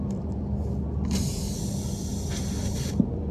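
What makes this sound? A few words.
tyre air leak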